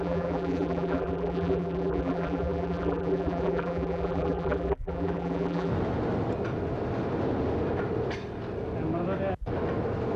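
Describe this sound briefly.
Wire nail making machine running steadily, a continuous mechanical clatter of repeating strokes.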